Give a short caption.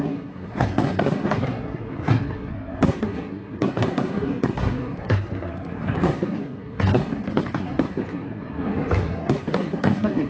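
Aerial fireworks display: shells bursting overhead one after another, a dense run of sharp bangs in quick, irregular succession.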